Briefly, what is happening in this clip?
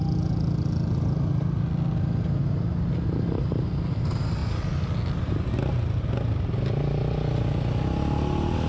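Small motorcycle engine running steadily under way, heard from the riding bike, with a dense low rumble.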